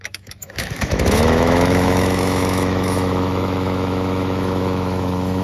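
Craftsman walk-behind lawn mower's single-cylinder engine pull-started on its new recoil starter rope: a few rattling clicks, then it catches about half a second in, revs up and settles into a steady run, showing the restrung starter works.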